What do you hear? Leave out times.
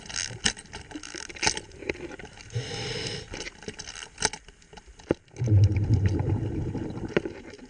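A diver breathing through a scuba regulator underwater.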